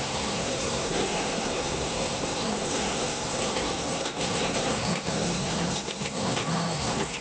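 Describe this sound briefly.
Automatic facial tissue production line machinery running: a steady mechanical hum of several held tones over a high hiss.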